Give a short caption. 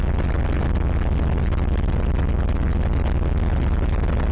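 Helicopter in flight, heard from on board: the engine and rotor make a loud, steady drone with a strong low hum under a broad rushing noise, unchanging throughout.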